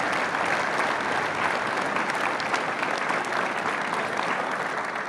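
A crowd of schoolboys applauding: many hands clapping in a steady, dense patter that begins to die away near the end.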